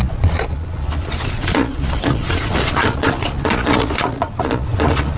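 Hard plastic interior trim panel clicking, knocking and rattling as hands work it free of its clips, an irregular string of sharp taps over a low steady hum.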